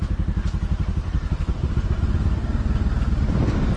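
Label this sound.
vehicle engine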